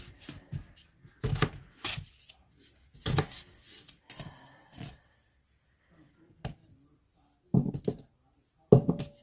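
Kitchen knife cutting through raw red potatoes onto a paper plate on a stone counter: sharp, irregular knocks and clicks of the blade meeting the plate about once a second, with light handling rustle between.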